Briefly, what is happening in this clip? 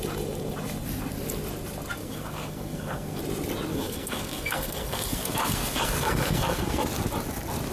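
Dogs panting as they run and bound through deep snow, their paws crunching in it.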